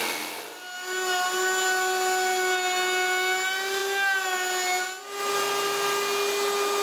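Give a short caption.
Power woodworking tools cutting MDF.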